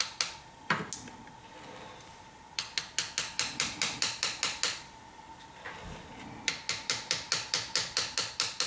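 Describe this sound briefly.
Small hammer tapping a hand engraving chisel as it cuts a scroll into a metal plate.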